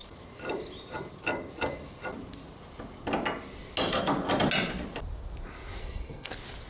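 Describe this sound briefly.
Spanner tightening the hex bolts of a steel plate.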